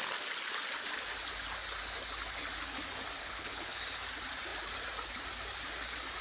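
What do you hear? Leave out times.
A shallow forest stream babbling over pebbles.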